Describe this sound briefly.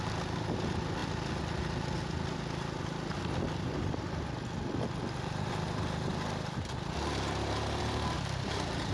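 A vehicle's engine running steadily on the move, with wind and road noise rushing over the microphone; the engine swells a little a couple of times as the road winds.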